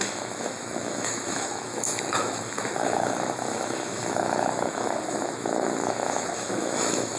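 A kitten purring faintly, in soft swells about once a second. Two light clicks about two seconds in.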